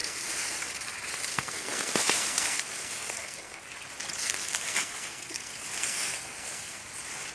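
Dry grass and stalks rustling and brushing close against the microphone in irregular swells, with a few sharp crackles.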